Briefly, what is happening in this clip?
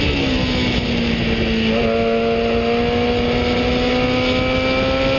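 Onboard sound of a 1965 Brabham BT15 historic Formula 3 car's 1-litre engine at full racing revs, with wind rush in the open cockpit.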